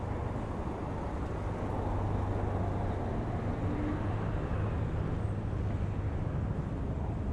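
Steady city street noise, with road traffic running in the background.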